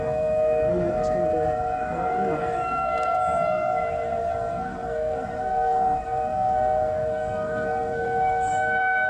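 Outdoor tornado warning sirens sounding a steady wail, several sirens at slightly different pitches overlapping. One of the tones edges up in pitch and the sound grows a little louder near the end.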